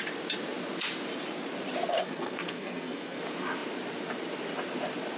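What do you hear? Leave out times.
Scattered metal clicks and clinks as screws and parts are handled while the blower housing is fastened onto a small engine, over a steady hum.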